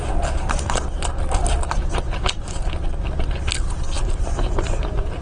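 Close-miked chewing of a meatball, with many scattered sharp wet mouth clicks over a steady low hum.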